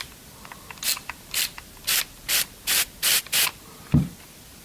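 A hand sprayer with a brass nozzle misting water onto potting soil in about eight short hissing sprays. A low thump follows near the end.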